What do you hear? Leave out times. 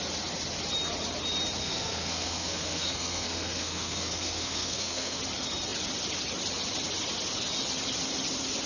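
Steady running noise of a tomato-paste canning line.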